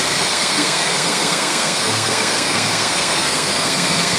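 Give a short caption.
Small creek waterfall spilling over layered rock ledges into a pool: a steady rush of falling water.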